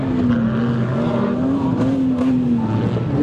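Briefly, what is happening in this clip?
Jeep Cherokee engine racing on a dirt course, revving up and falling back again and again as the driver works the throttle through the turns.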